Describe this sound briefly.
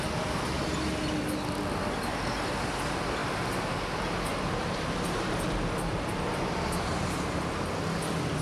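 Steady highway traffic: passing motorbikes and cars running by, with a horn tooting now and then.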